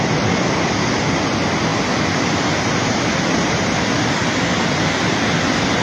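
Floodwater rushing in a torrent: a steady, dense rushing noise that does not let up.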